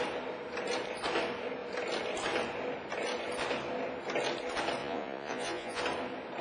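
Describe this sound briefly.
V-bending wire forming machine running.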